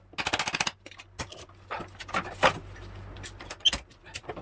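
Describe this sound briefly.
Hand-tool work at an Argo 6x6 wheel hub while a plastic track is fitted.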